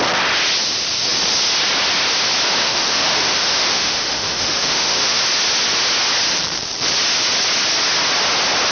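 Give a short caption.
Freefall wind rushing over a helmet-mounted camera's microphone: a loud, steady roar of noise.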